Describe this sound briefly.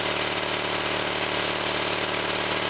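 Onan CCK generator set's air-cooled two-cylinder engine running at a steady speed, without change.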